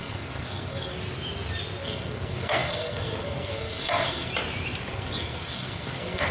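Scissors snipping through bonsai twigs: three sharp snips a second or two apart, the second followed by a lighter click. Faint bird chirps in the background.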